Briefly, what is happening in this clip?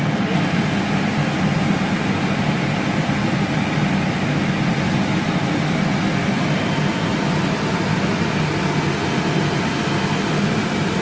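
Steady cockpit air and fan noise of a parked Airbus A319: a constant low hum under an even hiss, with no change throughout.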